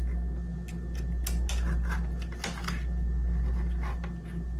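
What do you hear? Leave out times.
Small screwdriver turning a tiny screw out of a plastic drone propeller hub: scattered light clicks and ticks of metal on plastic, over a steady low hum.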